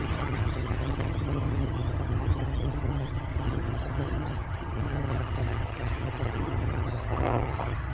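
Oscar (H-set) electric multiple unit running away along the track and over a steel bridge: a steady low rumble of wheels on rail that fades near the end. Short high chirps are scattered over it.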